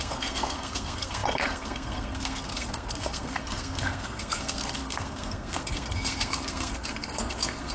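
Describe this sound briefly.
Old English Sheepdog eating dry kibble from a slow-feeder bowl: a steady run of small crunches and clinks as kibble is nosed around the bowl, with three louder sharp knocks spread through it.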